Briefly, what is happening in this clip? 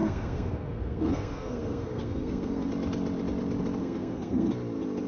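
1990 Suzuki RM125's two-stroke single-cylinder engine under way, its pitch rising and falling again and again with the throttle and gear changes.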